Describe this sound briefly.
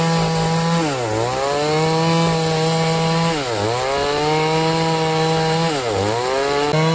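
Stihl chainsaw running at high revs while ripping a large timber lengthwise into small square rafters.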